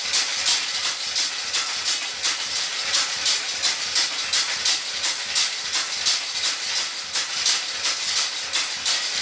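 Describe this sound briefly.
Motor-driven chilli-grinding machine running, its shaft grinding red chilli paste in a stone bowl.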